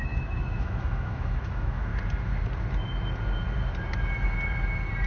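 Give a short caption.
Distant rail-yard noise from diesel locomotives: a steady low rumble with wind on the microphone.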